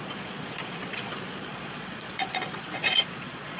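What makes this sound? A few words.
clicks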